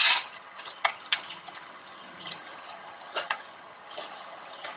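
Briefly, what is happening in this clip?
Steel bolts clinking against each other and against the metal balance shaft housing of a Toyota 2AZ-FE engine as they are set into their holes by hand: sharp metallic clinks and taps at irregular intervals, a dozen or so, with quiet gaps between.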